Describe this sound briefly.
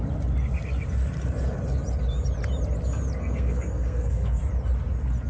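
Steady wind rumble on the microphone.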